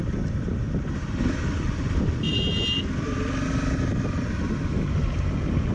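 A dual-sport motorcycle running under way, a steady rough rumble mixed with wind buffeting on the microphone. A brief high-pitched tone sounds about two seconds in.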